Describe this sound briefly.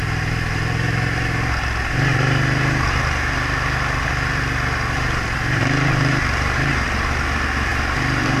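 Yamaha Ténéré 700's parallel-twin engine running at low revs on a rough grass track, the throttle opened and closed, with a few knocks from the bumps.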